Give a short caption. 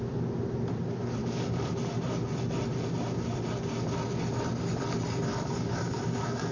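Fine 1200-grit ceramic sharpening stones of a Wicked Edge guided sharpener rubbing steadily along a Kershaw Skyline's 14C28N steel blade, a continuous light scraping as the edge is refined.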